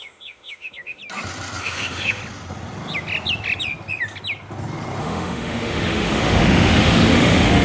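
Small birds chirping in quick downward-sweeping calls, then a motorcycle engine starts about one and a half seconds in and runs as the bike pulls away, growing steadily louder toward the end.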